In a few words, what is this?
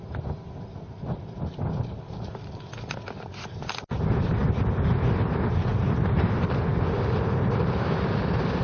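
flowing water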